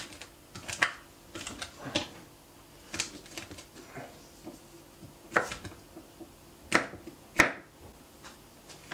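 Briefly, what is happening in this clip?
Kitchen knife knocking on a wooden cutting board as garlic cloves are cut.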